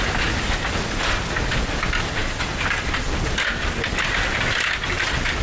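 Stiga Play Off table hockey game in play: a run of plastic clicks and clatters as the metal control rods are pushed and twisted and the plastic players knock the puck, with sharper clacks about three and a half and four and a half seconds in.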